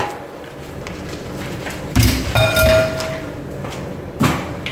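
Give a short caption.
Metal utensils and a pan lid clinking and knocking against a stainless steel pan of pasta, in scattered separate strikes.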